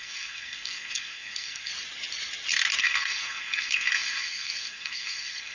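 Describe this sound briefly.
Felt-tip alcohol markers (Winsor & Newton Promarkers) scratching faintly on paper.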